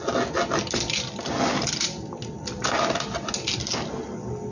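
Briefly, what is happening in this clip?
Pizza cutter wheel rolling through a thick-crusted square pizza, a quick run of crunching clicks as the blade presses through the crust onto the cutting board.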